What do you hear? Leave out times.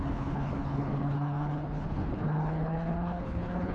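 Yamaha FZ-09's three-cylinder engine pulling the bike along at road speed.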